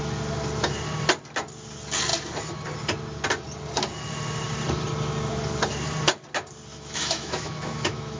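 Bracke P11 planting unit working on its base machine's crane: a steady machine hum, with several sharp mechanical clacks from the unit's mechanism at irregular intervals.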